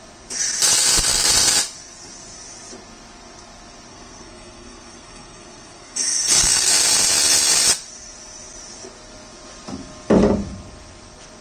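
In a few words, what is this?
welder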